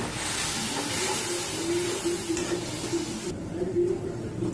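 Onion-and-spice masala sizzling in hot oil in a pan just after a little water has gone in, with a spoon stirring it. The sizzle cuts back sharply about three and a half seconds in, leaving a few clicks of the spoon against the pan near the end.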